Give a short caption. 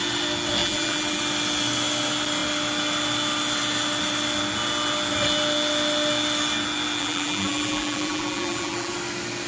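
CNC router spindle running steadily while its bit mills cam clamp profiles in 1/2-inch MDF, with a dust-collection vacuum running through the dust shoe.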